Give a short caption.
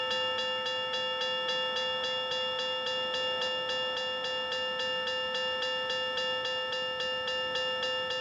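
Railroad grade-crossing warning bell ringing in rapid, even strikes without a break, loud and unchanging: the crossing signal is activated for an approaching train.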